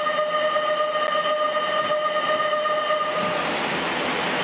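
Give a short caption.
Unfiltered mechanical noise at an aerial ropeway station.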